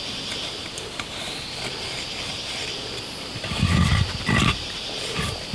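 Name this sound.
insects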